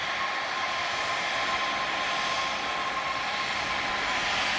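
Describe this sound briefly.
Bombardier CRJ1000 regional jet taxiing on its two rear-mounted GE CF34 turbofans.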